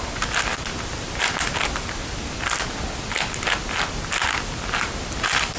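6x6 Rubik's cube turned by hand through an algorithm to pair the last two edges: faint quick plastic clicks and rasps of its layers turning, about two a second and irregular.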